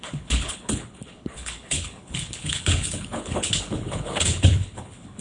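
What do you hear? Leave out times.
Two Great Pyrenees dogs play-fighting.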